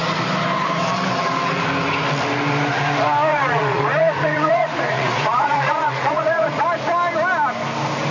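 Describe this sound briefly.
A pack of front-wheel-drive compact race cars running at high revs on a paved oval, the engine note swelling and fading as they pass.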